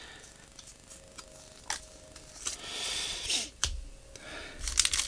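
Yu-Gi-Oh trading cards being handled: scattered light clicks and soft slides of card stock, with a quick run of clicks about four and a half seconds in.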